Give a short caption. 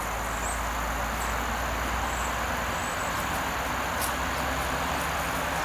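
Outdoor ambience: insects, likely crickets, trilling steadily at a high pitch over an even hiss, with a low rumble that comes and goes.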